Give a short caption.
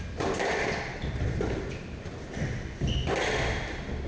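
Squash rally: the ball cracking off rackets and the walls, each hit ringing around the court, about five hits in all. Short squeaks of court shoes on the wooden floor come between the shots.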